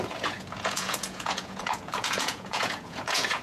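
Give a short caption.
Plastic packaging crinkling and crackling, with irregular clicks, as toy Beyblade launchers are worked out of their box.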